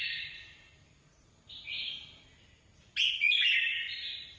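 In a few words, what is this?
bulbul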